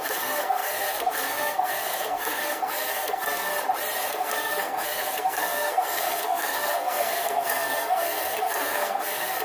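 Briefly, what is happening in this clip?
BYC168 UV flatbed printer printing onto bottles turned by its rotary cylinder attachment.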